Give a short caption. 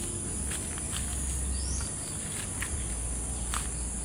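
Rural outdoor morning ambience: a steady high insect drone, a constant low rumble, a few faint bird chirps and scattered light clicks.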